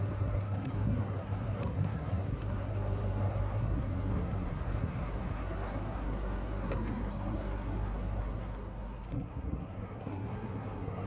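Class 43 HST power car's MTU diesel engine running with a steady low drone as the train moves slowly along the platform. The drone drops away about eight and a half seconds in, leaving quieter outdoor background.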